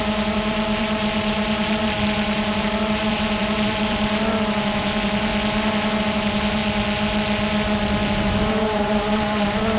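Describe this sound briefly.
Quadcopter's electric motors and propellers whining steadily, heard from the camera on board.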